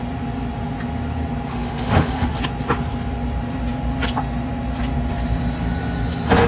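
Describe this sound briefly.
Steady low machine hum, with a few light knocks and clicks of a silicone spatula against a stainless steel pan as cream is spread over the cookies.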